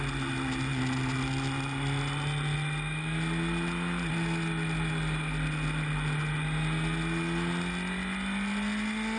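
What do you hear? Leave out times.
Honda CB1000R's inline-four engine heard from onboard at racing pace.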